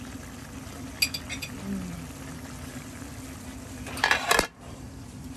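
Metal utensil clinking and scraping against a cooking pan: a few light clinks about half a second in, then a louder burst of clattering near the end that stops abruptly, over a steady low hum.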